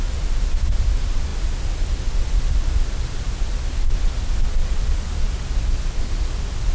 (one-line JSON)
{"title": "stodby, inside cornfield", "date": "2010-09-10 12:23:00", "description": "inside a cornfield - the silence of the surrounding - some wind moves in the field, birds passing by// notice: no car motor sounds\ninternational sound scapes - social ambiences and topographic field recordings", "latitude": "54.73", "longitude": "11.15", "altitude": "1", "timezone": "Europe/Copenhagen"}